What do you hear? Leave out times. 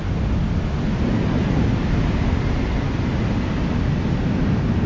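Steady low rush of wind buffeting the microphone in flight, with no distinct engine note standing out.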